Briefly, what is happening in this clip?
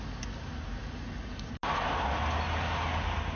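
In-cab sound of a 1984 Chevrolet El Camino SS cruising at highway speed: a steady low engine and road rumble.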